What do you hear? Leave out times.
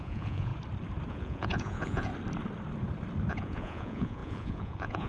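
Wind buffeting the microphone over water rushing past a surfski hull, with the splash of paddle strokes now and then.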